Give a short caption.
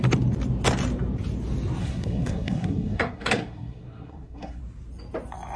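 Clicks and knocks of store products being picked up and handled, over a steady low hum.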